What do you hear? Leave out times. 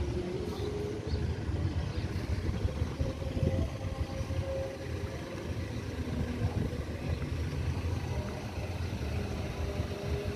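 Street traffic.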